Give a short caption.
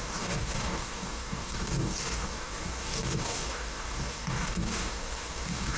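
Kitchen knife dicing an onion on a plastic chopping board: irregular sharp taps of the blade striking the board, some in quick runs, over a steady low hiss.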